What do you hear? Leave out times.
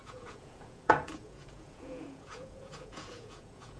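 Soft strokes of a watercolour brush laying a wet wash across textured watercolour paper.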